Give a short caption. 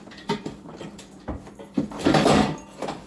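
Metal-framed dining chairs knocking and clattering as they are handled and stacked: a string of short knocks.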